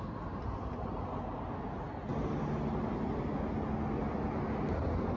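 Steady low outdoor rumble, like distant traffic. About two seconds in it jumps louder and a low hum joins it, and it shifts abruptly twice more near the end.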